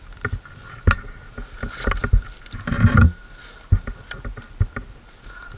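Boots crunching and scuffing on loose rocks and gravel, with irregular knocks and thumps as a rider moves a dirt bike on foot over a rocky slope. A louder crunching scrape comes about two and a half seconds in.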